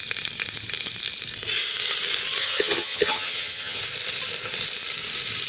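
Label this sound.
sizzling food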